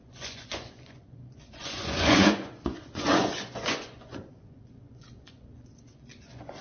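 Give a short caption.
Cardboard box being opened and unpacked by hand.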